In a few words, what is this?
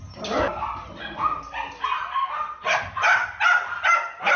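dog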